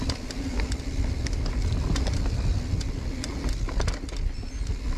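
Mountain bike descending a rough, rocky trail section: a steady low rumble of tyres and wind on the microphone, with frequent sharp clacks and rattles from the bike jolting over rock.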